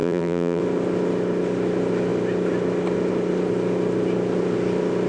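Steady mechanical hum of a standing passenger train idling, an even drone of several low tones that does not change.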